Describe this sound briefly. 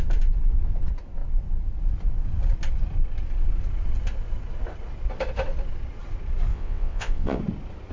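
Aluminium ladder and a large plastic sheet being carried up it: scattered knocks and clicks of feet on the rungs and the sheet bumping and flexing.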